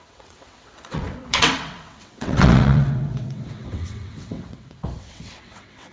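A wooden floor hatch over the cellar stairs being let down and shut: a couple of knocks, then about two and a half seconds in one loud wooden slam with a low, booming ring that fades over a second, followed by a few lighter knocks.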